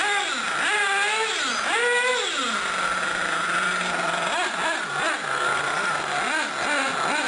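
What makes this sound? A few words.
RC car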